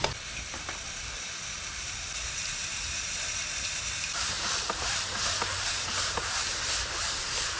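Steady hissing of water and stiff brushes scrubbing a soapy window screen as it is worked through a Xero screen cleaner's brush columns; the scrubbing grows louder about halfway through.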